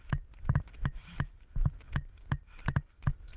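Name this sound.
footsteps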